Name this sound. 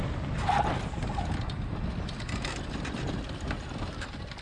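paramotor engine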